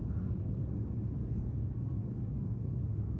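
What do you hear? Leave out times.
Airbus A340-300's four CFM56-5C jet engines at takeoff power, heard from inside the economy cabin.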